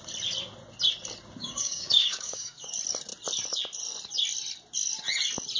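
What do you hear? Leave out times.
Caged lovebirds chattering: a dense, continuous stream of rapid high-pitched chirps.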